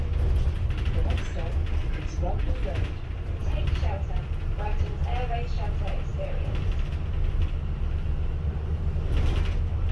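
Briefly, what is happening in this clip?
Double-decker bus engine running as the bus drives, a heavy low drone heard from the upper deck.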